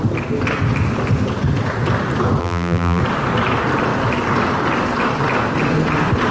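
Audience applauding, a dense patter of many hands clapping that swells about two and a half seconds in.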